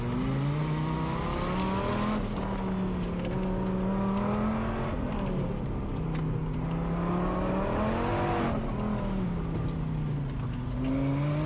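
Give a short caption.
Dodge Viper's V10 engine heard from inside the cabin during an autocross run.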